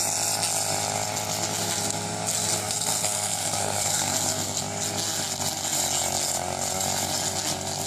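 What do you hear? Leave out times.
Backpack petrol brush cutter running at high speed while cutting dry rice stubble.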